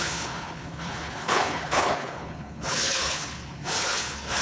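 Factory assembly-floor noise: repeated short bursts of compressed-air hiss from pneumatic tools, irregularly spaced, over a steady low machine hum.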